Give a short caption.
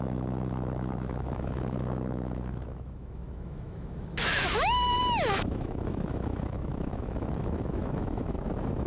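Boeing Stearman biplane's radial engine running with wind rush through the open cockpit.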